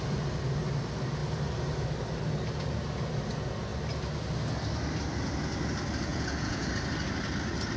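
Passenger train rolling out of the station, heard from an open coach doorway: a steady rumble of wheels on the rails with a low hum underneath.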